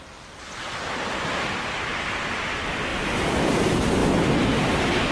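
Sea waves washing onto a shingle beach: a surge of surf noise that builds about half a second in, peaks a few seconds later and draws back near the end.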